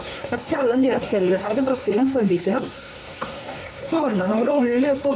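Sliced shallots sizzling in oil in a clay pot as a wooden spatula stirs them. Over the frying runs a louder wavering pitched sound, voice-like, which drops out for about a second past the middle.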